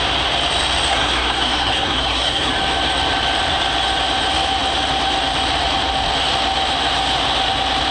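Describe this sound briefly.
Freight trains passing: a steady rolling rumble of rail cars and locomotives, with a constant high whine over it.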